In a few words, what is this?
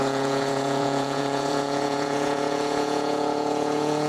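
fire pump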